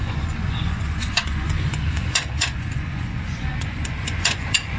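Hand tools clinking against metal engine parts during timing-belt fitting: about six sharp metallic clicks, mostly in pairs, over a steady low hum.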